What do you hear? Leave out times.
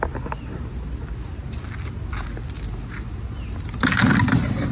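Cordless power tools being handled and set down on a plywood sheet: a few light taps early.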